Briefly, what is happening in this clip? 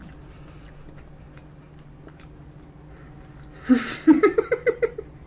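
Soft chewing of spoonfuls of tiramisu.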